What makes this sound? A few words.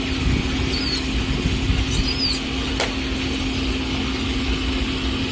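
machine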